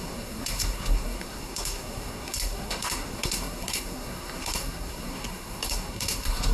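Computer mouse clicking at an irregular pace, often in quick press-and-release pairs, as mesh faces are picked one by one with shift held.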